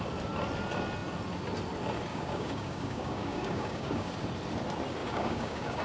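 Antique steam traction engine running as it drives along, a steady mechanical working sound.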